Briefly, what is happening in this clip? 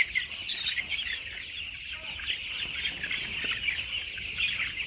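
A large flock of chickens calling without a break: a dense chorus of high-pitched calls.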